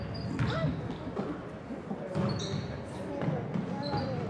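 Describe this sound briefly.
Basketball dribbled on a hardwood gym floor, with sneakers squeaking in short high chirps and spectators' voices, echoing in a large gymnasium.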